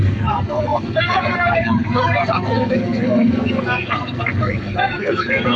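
Several people talking in the street, with a vehicle engine running steadily underneath.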